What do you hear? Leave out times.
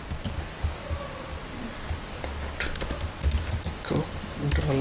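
Typing on a computer keyboard.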